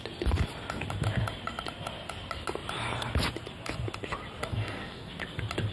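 Scattered light clicks, taps and rustles from gloved hands handling a thin tool close to the microphone, with two soft thumps, one about half a second in and one a little past the middle.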